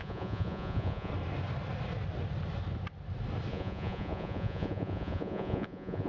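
Boeing jet airliner's engines at takeoff power during its takeoff roll, heard from a distance as a steady low rumble mixed with wind buffeting the microphone.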